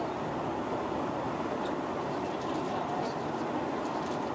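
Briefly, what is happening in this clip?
Steady cabin noise of a Boeing 737-800 in flight, a constant even rush of air and engine noise, with a few faint clicks.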